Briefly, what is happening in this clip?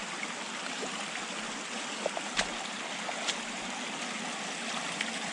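Small creek running over rocks in shallow riffles: a steady babble of water.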